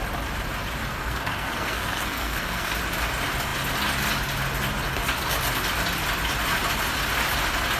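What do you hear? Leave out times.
Steady rain falling, an even hiss and patter, with a few light taps over it.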